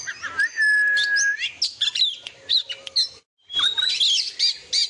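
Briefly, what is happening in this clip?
Oriental magpie-robin (kacer) singing loudly.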